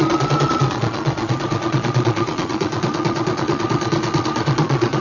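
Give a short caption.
CNY E900 portable embroidery machine stitching steadily: rapid, even needle strokes over a motor whine that rises briefly in pitch a few times. It runs smoothly through one layer of stiff interfacing on its newly replaced power supply and motor.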